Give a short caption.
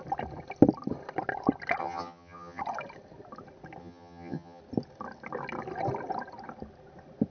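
Water gurgling and sloshing around a camera held underwater.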